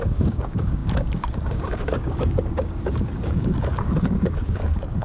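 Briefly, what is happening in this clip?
Wind buffeting the microphone as a steady low rumble, with light, scattered water splashes from paddle strokes on a stand-up paddle board.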